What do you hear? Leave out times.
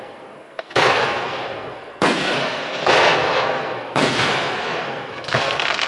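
Aerial firework shells bursting.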